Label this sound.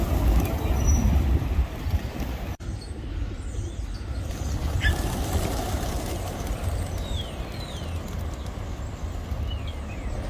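birds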